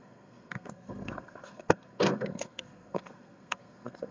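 Irregular computer mouse clicks while painting with a brush tool: a dozen or so short, sharp clicks at uneven intervals, the loudest a little over one and a half seconds in.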